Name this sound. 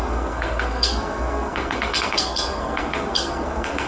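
menu clicks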